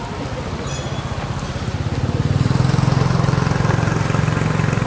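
A motor vehicle's engine running with a low pulsing hum, growing louder about two seconds in.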